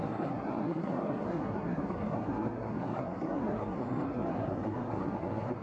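Steady in-flight cabin noise of a Boeing 737 airliner heard from a passenger seat, an even rush that is heaviest in the low range.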